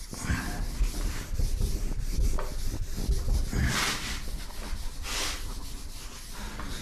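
Whiteboard being wiped with an eraser: a series of rubbing swishes across the board, the strongest about three and a half and five seconds in.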